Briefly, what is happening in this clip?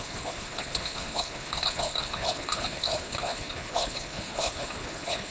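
Hedgehog eating dry food from a bowl.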